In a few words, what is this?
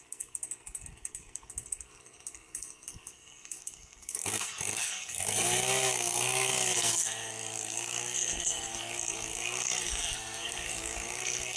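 brush cutter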